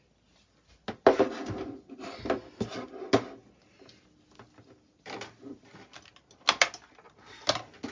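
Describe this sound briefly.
Craft tools and papers being handled and set down on a tabletop.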